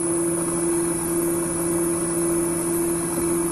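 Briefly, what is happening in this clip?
Drill press running with a steady whine while a spot drill marks hole positions in an aluminium block.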